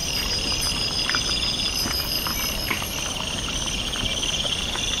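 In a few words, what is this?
crickets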